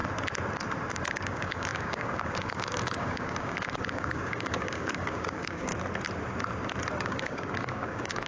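Heavy rain falling, with many small drops tapping close by, over a steady low rumble.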